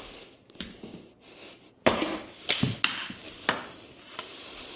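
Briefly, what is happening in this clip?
Irregular sharp knocks and thuds, coming in clusters, as hardwood floor boards are fitted and driven home with a mallet and a mallet-struck pneumatic flooring nailer.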